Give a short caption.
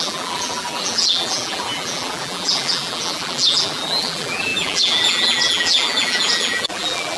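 Eurasian tree sparrows chirping: many short, high chirps.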